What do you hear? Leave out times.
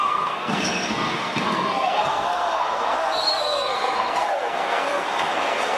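Live sound of a basketball game in a gym: a crowd talking and calling out the whole way through, with a basketball bouncing on the wooden court floor.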